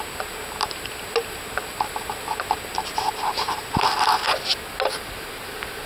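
Scattered, irregular light taps and clicks close to the microphone. They come thickest about three and a half to four and a half seconds in, where one sharper knock is the loudest.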